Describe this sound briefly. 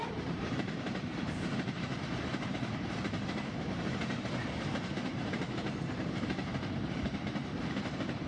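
Freight train passing close by.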